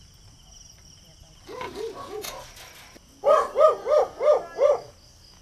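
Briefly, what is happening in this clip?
Crickets chirping steadily.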